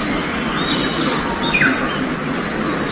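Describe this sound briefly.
Wild songbirds singing at dawn.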